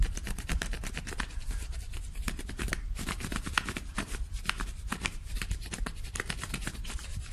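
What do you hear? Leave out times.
Wax crayon scribbled rapidly back and forth on paper: a steady scratchy rubbing made of many quick strokes.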